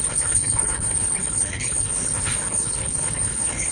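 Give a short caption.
Outdoor night ambience: a steady high-pitched insect trill.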